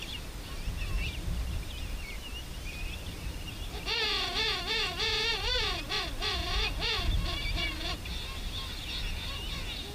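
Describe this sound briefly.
King penguin colony calling: a steady chatter of many distant birds.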